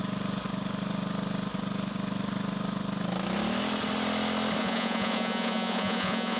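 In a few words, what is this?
small engine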